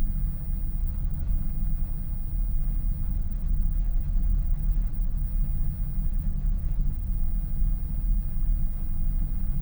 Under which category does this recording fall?
Soundscapes > Other